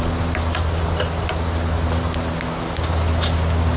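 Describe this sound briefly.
Sharp clicks of a northern cardinal cracking sunflower seeds in its beak.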